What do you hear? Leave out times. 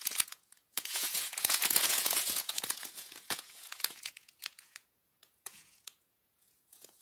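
Small clear plastic zip bags of round resin diamond-painting drills crinkling and rustling as they are handled.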